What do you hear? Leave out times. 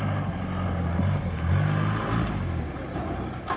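Mahindra jeep engine revving up and down in repeated swells as it crawls over a dirt mound under load.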